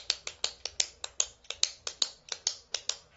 Sound effects > Objects / House appliances
A pen clicking at medium speed. Pens. Clicks. A stressed student. An annoyed office coworker. A focused doctor. Anything you want! You're welcome! :) Recorded on Zoom H6 and Rode Audio Technica Shotgun Mic.